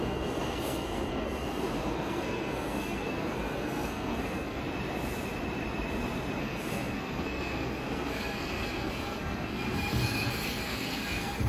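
R142 subway train running into the station along the platform, a steady rumble of wheels on rail with a thin high squeal from the wheels. It slows to a stop, with a single thump near the end.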